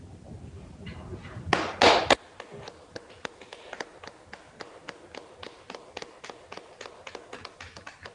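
Three sharp taps close together about one and a half seconds in. They are followed by a quiet, rapid, even ticking at about four ticks a second.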